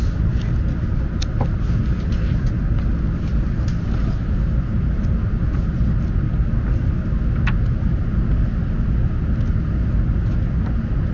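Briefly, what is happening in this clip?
Steady low rumble inside the passenger cabin of an N700S Shinkansen Green car, with a few faint clicks from a magazine's pages being handled.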